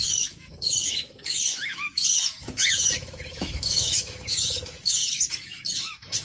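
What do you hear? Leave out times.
Budgerigar chirping and chattering in quick, repeated short calls.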